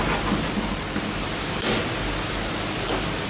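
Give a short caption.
Ballpoint pen tracing around a cardboard template on a sheet: very quiet, with about five sharp clicks.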